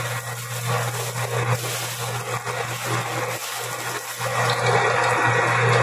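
Electric meat grinder running with a steady motor hum and a noisy rush as raw chicken heads are ground. The hum sags briefly a little past the middle.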